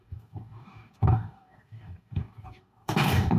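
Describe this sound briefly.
Steel meat cleaver chopping through raw chicken and bone onto a wooden cutting board, separating the tail and back portion. Repeated heavy chops come in irregular clusters, some in quick runs of several blows.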